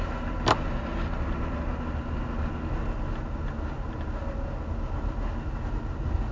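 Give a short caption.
A car driving slowly, heard from inside the cabin as a steady low engine and tyre rumble.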